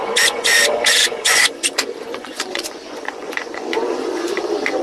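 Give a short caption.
Wood chisel cutting and paring a pine carving blank by hand: irregular sharp clicks and short scrapes as the blade bites and chips the wood.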